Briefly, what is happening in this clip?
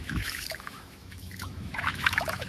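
Bare feet wading through shallow water over sand.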